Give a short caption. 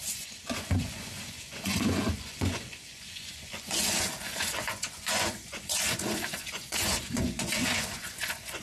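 Spatula stirring whole yabbies in a nonstick wok.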